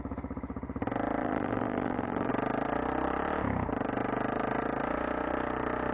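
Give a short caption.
Off-road dirt bike engine.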